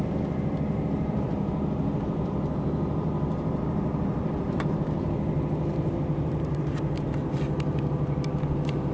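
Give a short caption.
Steady engine hum and road noise inside a tour coach as it drives, a continuous low drone whose pitch shifts a little.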